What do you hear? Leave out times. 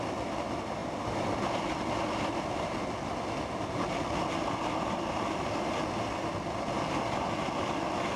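Homemade electric jet engine running steadily: a brushless electric motor spins a centrifugal compressor that blows air through a burning kerosene combustion chamber, giving a continuous loud rushing noise with no change in speed.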